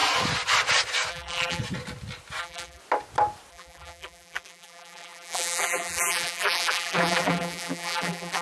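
An old, rusty sheet-metal parlour wood stove being handled over dry leaves: rustling and scraping as it is tipped, and two sharp metal clanks about three seconds in, one briefly ringing. Then louder scraping and knocks as the stove is lifted and slid into the back of a vehicle.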